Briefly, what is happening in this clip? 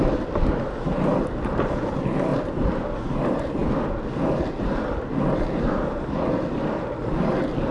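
Longboard's urethane wheels rolling over asphalt: a steady rumble of wheel noise, with wind buffeting the microphone.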